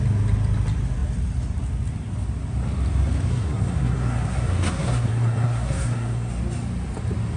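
Steady low rumble of road traffic, with a few faint light clicks about five to six seconds in.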